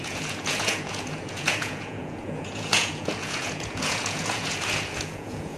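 Clear plastic packaging bag crinkling and rustling as it is slit open with a cutter and handled, in several short bursts with a longer rustle near the end; the sharpest crackle comes about two and a half seconds in.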